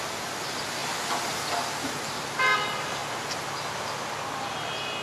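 Steady city street traffic noise, with one short car-horn toot about halfway through and a fainter horn-like tone near the end.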